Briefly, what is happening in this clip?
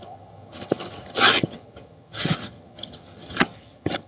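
Handling noise of a phone being fumbled with: irregular taps, knocks and rustles against the phone and its microphone.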